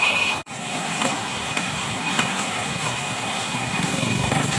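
Street traffic with small engines running close by. There is a short high tone near the start, and an engine grows louder toward the end.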